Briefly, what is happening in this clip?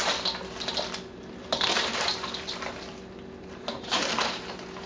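Taco salad of Doritos chips, lettuce and ground beef tossed in a stainless steel mixing bowl with a metal utensil.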